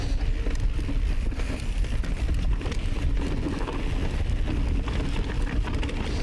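Mountain bike riding fast down a rocky trail: a steady wind rumble on the helmet camera's microphone, with tyres crunching over rock and the bike clicking and rattling over the bumps.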